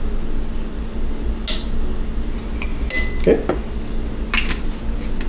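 Glass and metal clinks as a bottle is handled and syrup is poured into a cocktail glass: a sharp clink about one and a half seconds in, a louder ringing clink a second and a half later, then a few light taps.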